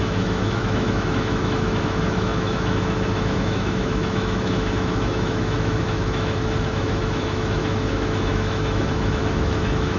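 Steady background hiss with a constant hum: room tone.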